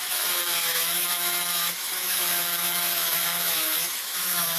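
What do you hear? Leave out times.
Handheld rotary tool with a small cut-off wheel running and cutting a narrow slot into a wooden lure body. A steady motor whine with cutting hiss, in about four passes broken by brief pauses.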